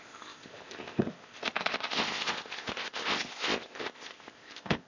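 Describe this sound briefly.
Hard plastic camping cooler being handled: a few knocks as the lid is lifted, a dense stretch of rustling and rattling as things are moved around inside.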